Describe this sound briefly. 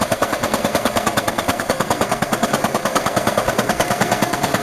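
Ursus C-451 tractor's single-cylinder two-stroke hot-bulb engine running under load while pulling a disc harrow, its exhaust a rapid, even pop-pop-pop like a machine gun.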